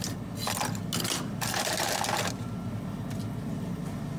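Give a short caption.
Plastic slotted scoop scraping and knocking against stainless-steel serving bins and a plastic tub as shrimp are scooped and dropped in: a run of irregular clatters and scrapes.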